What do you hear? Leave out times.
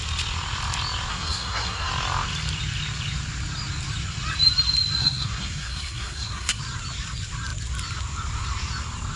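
Birds calling in the background.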